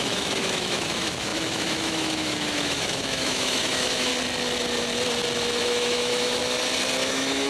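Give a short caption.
Sport motorcycle engine heard from an onboard camera.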